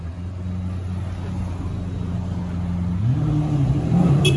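Lamborghini Aventador's V12 idling steadily, then a throttle blip about three seconds in, the pitch rising and falling back. A short sharp click near the end.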